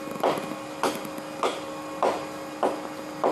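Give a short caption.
Sharp knocks over a steady hum.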